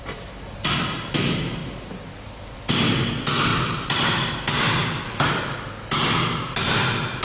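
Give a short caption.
Blacksmith's hand hammer striking hot steel on an anvil, driving a square hole punch into a red-hot bar.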